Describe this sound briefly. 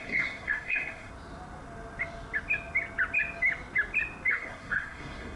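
Greater green leafbird (cucak ijo) calling.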